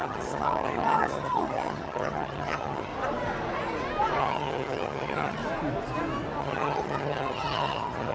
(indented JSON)
{
  "title": "Hoogstraat, Abcoude, Netherlands - Kingsday in Abcoude",
  "date": "2018-04-30 12:16:00",
  "description": "Moving audio (Binaural) on a flea market at Kingsday in the Netherlands.",
  "latitude": "52.27",
  "longitude": "4.97",
  "altitude": "6",
  "timezone": "Europe/Amsterdam"
}